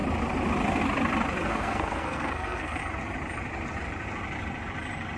Sound effects > Vehicles
final bus 2
hervanta, finland, bus